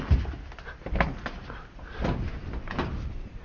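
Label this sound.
metal roof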